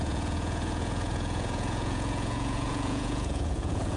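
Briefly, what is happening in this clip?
Motorcycle engine running steadily under way, with a dense rush of noise over a low, even rumble.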